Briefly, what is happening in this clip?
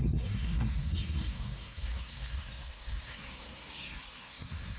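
Wild birds calling all through, many short falling whistles and chirps overlapping.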